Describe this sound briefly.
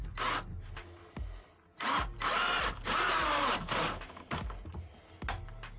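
Cordless drill-driver driving screws into a beech glued-laminated panel.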